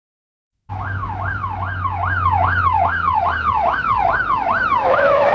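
Police car siren sweeping rapidly up and down in pitch, about two and a half sweeps a second, starting after about a second of silence. A steady held tone comes in under it near the end.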